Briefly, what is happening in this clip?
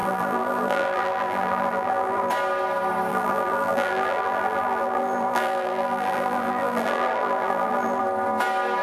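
Full peal of ten bronze church bells cast by Otto in 1951, tuned from F sharp up to high C sharp, all swinging and ringing together, heard close up in the bell chamber.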